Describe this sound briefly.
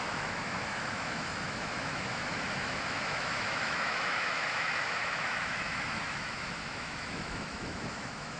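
Rough sea surf breaking and washing up a pebble beach.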